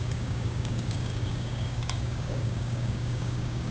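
A few faint, scattered clicks of computer mouse and keyboard use in the first half, over a steady low hum.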